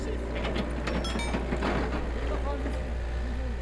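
Hitachi EX60 mini excavator's diesel engine running steadily under load, with a few short sharp clinks about a second in.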